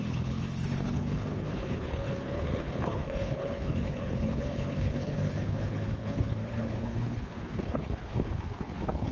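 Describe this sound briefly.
Motorcycle engine and surrounding traffic heard from the pillion seat of a motorcycle taxi riding in city traffic.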